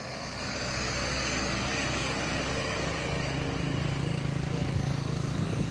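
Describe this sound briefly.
Trucks and motorcycles driving through a sharp bend, their engines running and swelling as a truck comes close.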